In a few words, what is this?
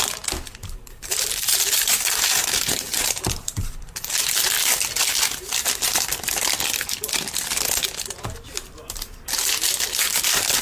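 card pack wrapper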